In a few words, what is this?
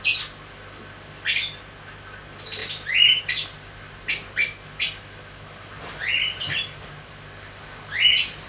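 animal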